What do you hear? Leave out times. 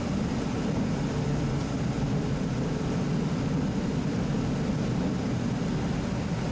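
Kiha 75 series diesel railcar running between stations, heard from inside the passenger car: the Cummins diesel engine's steady drone over a constant wash of running noise.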